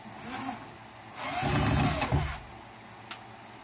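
Cordless drill driving a screw into plywood: a short burst, then a longer run of about a second and a quarter, followed by a single click.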